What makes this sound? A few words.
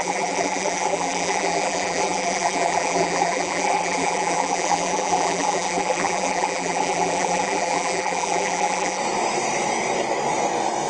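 gas torch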